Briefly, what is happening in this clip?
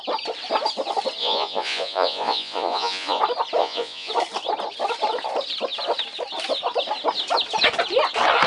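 A flock of chickens clucking and calling without a break, many birds' calls overlapping.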